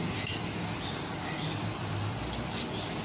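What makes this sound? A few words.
fork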